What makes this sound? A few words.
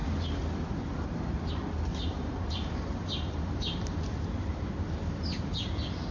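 sparrow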